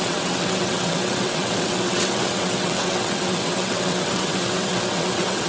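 Steady fan-like hiss with a faint low hum underneath: background noise of a fan running in the room, picked up by the microphone. A faint click comes about two seconds in.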